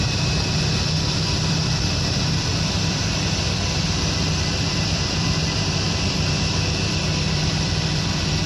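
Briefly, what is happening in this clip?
Airbus A319 jet engines running at idle after start: a steady roar with a high whine.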